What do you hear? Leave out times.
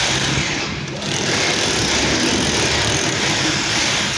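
Electric mini breaker (demolition hammer) rattling fast as its chisel bit cuts a wiring chase into a brick wall.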